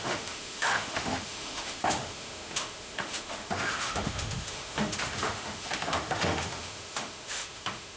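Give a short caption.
Hand work fastening a speaker with plastic cable ties: irregular scrapes, rustles and clicks, with a few louder rasping strokes.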